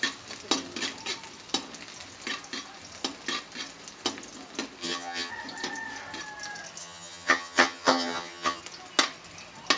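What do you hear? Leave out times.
Chopped garlic sizzling in hot cooking oil in a steel wok while a metal spatula scrapes and clacks against the wok as it is stirred.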